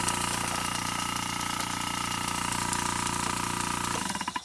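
Vintage reciprocating refrigeration compressor, its case opened, running with a steady hum. Shortly before the end it winds down, its strokes slowing into a few separate knocks before it stops.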